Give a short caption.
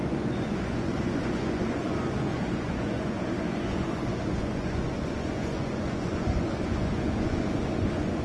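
Boeing 747-8's four GEnx turbofans running at taxi power.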